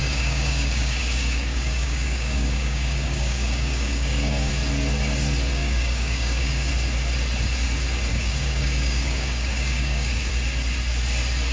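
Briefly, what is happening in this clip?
Small single-engine skydiving plane's engine running steadily on the ground, a continuous drone with a thin steady high whine.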